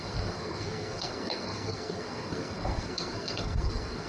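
A few faint, light clicks and taps from plastic resin mixing cups and a wooden stir stick being handled, with a soft low thump near the end.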